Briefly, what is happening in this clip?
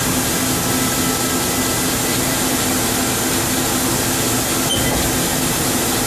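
2007 Haas Super MiniMill vertical machining center traversing its table along the X axis: a steady whir and hum from the axis drive and ballscrew.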